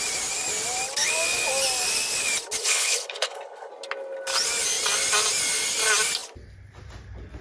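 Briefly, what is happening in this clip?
Cordless drill spinning a soft foam buffing pad against a plastic headlight lens, for a final polishing pass with plastic polish.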